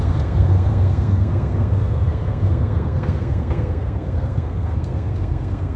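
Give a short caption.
Steady low rumble of outdoor city street noise, with no single distinct event standing out.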